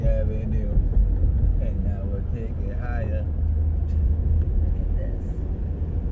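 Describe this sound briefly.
Steady low rumble of road and engine noise heard inside a moving car's cabin.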